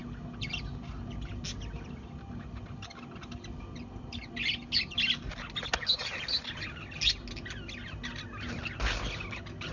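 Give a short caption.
Budgerigars chirping and squawking.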